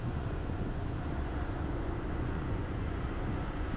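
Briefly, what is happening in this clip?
Steady road traffic noise, with wind rumbling on the microphone.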